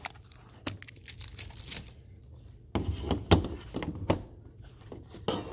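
A metal trading-card tin being handled and opened: a series of irregular clicks and knocks with some crinkling, the loudest about three seconds in.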